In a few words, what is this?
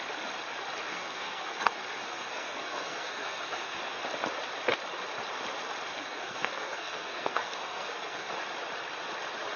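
creek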